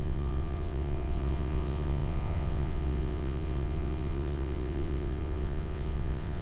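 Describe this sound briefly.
Heavy diesel engines of tandem dump trucks running and pulling away.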